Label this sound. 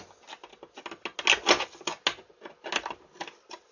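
lock mechanism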